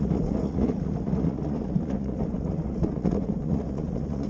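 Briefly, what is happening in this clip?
Gravity luge cart rolling down an asphalt track.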